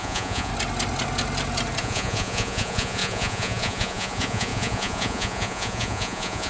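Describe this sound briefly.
2008 Chevrolet Silverado 1500 pickup engine idling steadily, heard from the open engine bay, with a fast, even ticking over the low hum.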